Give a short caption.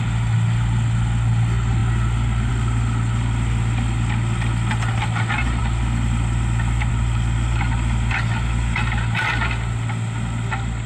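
Kubota mini excavator's diesel engine running steadily while the machine digs dirt, with scattered knocks and clanks from the bucket and boom.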